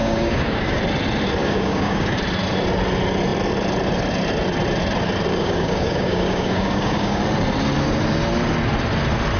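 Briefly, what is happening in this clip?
Rotax Max DD2 125 cc two-stroke kart engine running on track, heard onboard, its note wavering up and down at part throttle over a steady noisy rumble.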